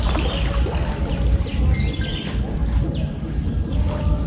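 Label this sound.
birds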